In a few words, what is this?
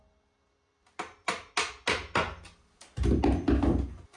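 saw and chisel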